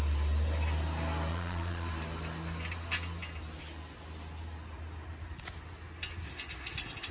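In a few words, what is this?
car engine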